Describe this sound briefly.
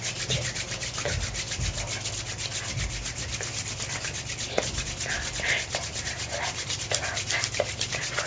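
Bare hands rubbing quickly palm against palm.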